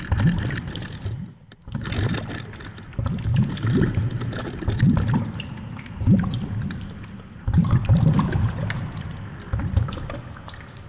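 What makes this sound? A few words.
underwater camera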